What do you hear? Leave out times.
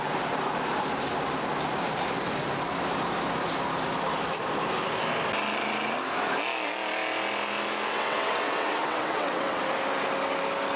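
V8 muscle cars accelerating on a freeway in exhaust pulls.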